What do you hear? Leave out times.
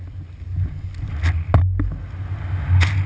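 Skiing turns through deep powder snow, heard through a pole-mounted GoPro Hero: wind and snow spray rush over the camera in uneven surges with each turn.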